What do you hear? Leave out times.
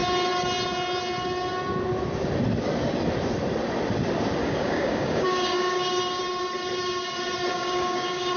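Train running along the line, its wheels rumbling and clacking on the rails.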